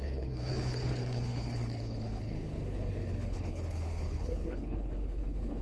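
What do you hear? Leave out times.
Audi Sport Quattro S1 rally car's turbocharged five-cylinder engine, heard from inside the cockpit, revving up and dropping back again and again under hard acceleration and lift-off.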